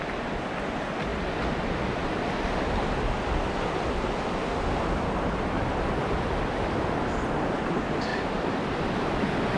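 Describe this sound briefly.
Steady rushing of a river in flood, fast brown water pouring past a low crossing bridge.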